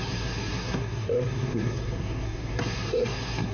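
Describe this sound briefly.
Hospital heart-rate monitor beeping.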